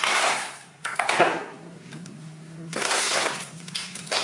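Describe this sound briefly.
Siberian husky chewing an empty plastic drink bottle, the bottle crackling and crunching as it is crushed in the dog's jaws. The crunching comes in spells with short quieter pauses between them.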